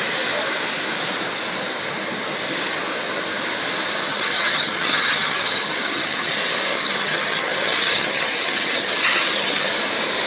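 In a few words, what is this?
steam locomotive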